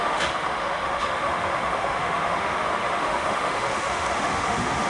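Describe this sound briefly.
Station rail noise from an electric-locomotive-hauled passenger train and a track maintenance machine moving at the platform.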